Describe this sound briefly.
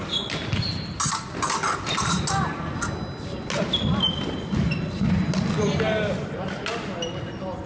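Épée fencing bout.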